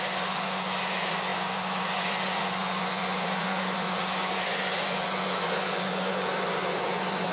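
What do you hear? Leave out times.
Handheld leaf blower running steadily while blowing snow: a constant motor hum under the rush of air.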